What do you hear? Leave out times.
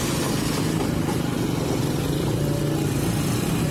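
Passenger train running through a level crossing: a steady rumble of wheels with clatter over the rail joints.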